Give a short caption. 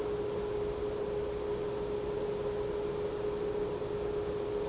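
A steady hum at one mid pitch over an even hiss, with no other sound.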